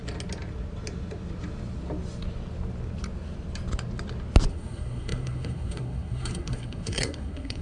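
Small Allen wrench clicking and scraping against the socket-head manifold bolts of a pressure washer pump as they are snugged down by hand, with scattered light metallic ticks and one sharp click a little past halfway, over a steady low hum.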